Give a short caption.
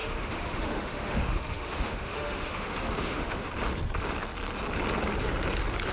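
Mountain bike riding down a dirt singletrack: tyres rolling and the bike rattling over the ground, a steady rumble with scattered knocks.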